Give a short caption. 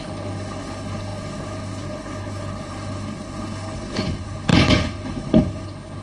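A stainless steel pot being lifted off a glass cooktop: a few light knocks.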